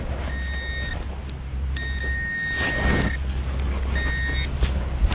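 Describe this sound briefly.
Handheld metal-detecting pinpointer sounding a steady high tone in separate runs as it is probed through freshly dug soil.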